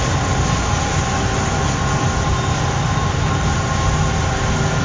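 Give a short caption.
Steady drone of machinery, a low rumble with several constant humming tones.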